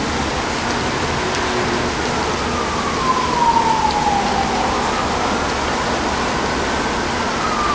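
An emergency-vehicle siren in a slow wail: its pitch falls, rises and falls again. It sounds over a steady hiss of rain.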